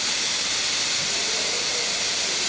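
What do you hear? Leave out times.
PADE Sincro five-axis CNC machining centre running, its spindle working a plastic part: a steady high hiss with a faint whine.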